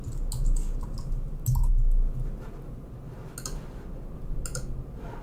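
A few scattered clicks of computer keyboard keys and a mouse, spaced irregularly, with a slightly louder one about one and a half seconds in.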